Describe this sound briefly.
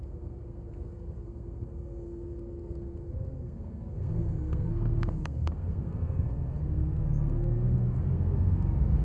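City bus engine idling with a steady hum, heard from inside the cabin.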